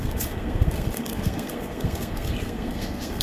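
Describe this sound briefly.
Light crinkling and rustling of a small clear plastic bag handled between the fingers.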